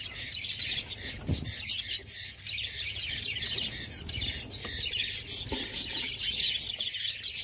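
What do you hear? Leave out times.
Budgerigars chirping in a continuous, high-pitched, rapid chatter, with a few soft knocks.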